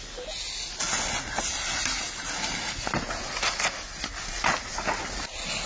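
Fire hose spraying water onto burning dry grass and debris, a steady hiss that grows louder about half a second in. Several sharp cracks break through it, the loudest about three quarters of the way through.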